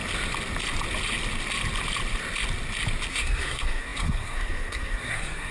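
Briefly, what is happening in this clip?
Steady wind and surf noise on the kayak-mounted camera's microphone.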